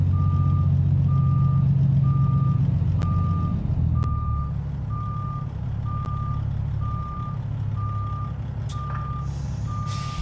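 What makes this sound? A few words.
truck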